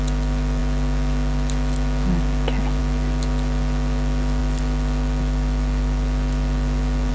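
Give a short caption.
Steady electrical mains hum, with a few faint, brief clicks from hands working small foam pads onto card.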